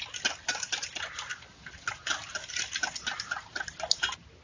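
Eggs being beaten by hand in a bowl: a utensil clicks quickly and unevenly against the bowl through the liquid egg, then stops near the end.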